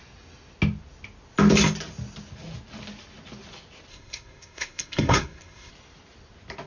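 Hands working paper and craft materials on a tabletop: a few short knocks and rustles, the loudest about one and a half seconds in, then light ticks near the end.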